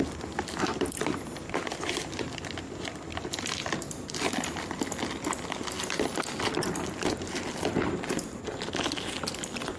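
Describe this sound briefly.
Scissors cutting and hands tearing and peeling brown paper wrapping and tape off a plastic crate: a run of irregular crackles, snips and short ripping rasps.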